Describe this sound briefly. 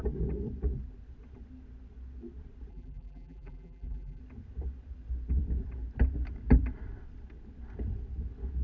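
Sailing kayak's mast and rig heard from a camera at the masthead: a steady low rumble with irregular knocks, clicks and rattles from the mast, fittings and sail as the boat rocks.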